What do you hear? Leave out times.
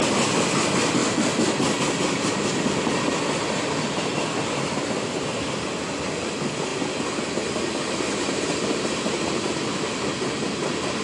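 Freight train cars (tank cars, boxcars and covered hoppers) rolling past at speed: a steady, loud rumble and rattle of steel wheels on the rails, swelling and easing slightly as the cars go by.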